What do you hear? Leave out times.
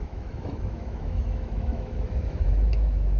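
Road traffic with a heavy low rumble.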